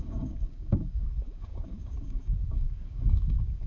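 Wind buffeting the microphone, with water splashing and lapping beside a kayak while a hooked fish is fought. There is a single sharp knock about a second in.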